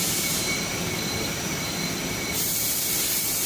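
1995 Dainichi F50 CNC lathe running with its spindle turning a large disc-shaped workpiece: a steady machine noise with a thin whine. A high hiss cuts out about half a second in and comes back about two seconds later.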